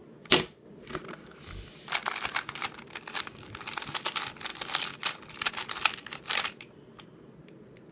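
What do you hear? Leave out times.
YJ Sulong 3x3 speed cube being turned fast by hand: spurts of quick plastic clicks and clacks as its layers snap round.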